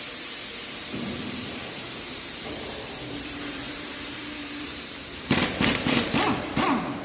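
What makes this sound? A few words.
impact wrench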